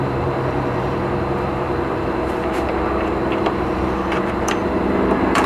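Steady low hum of workshop room tone, with a few faint clicks as small parts are handled on a PVC horn body held in a vise. There is a sharper click near the end.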